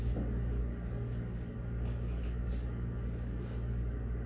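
Classroom room tone: a steady low hum with faint scattered taps and rustles.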